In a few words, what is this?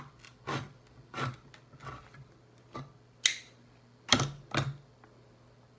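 can opener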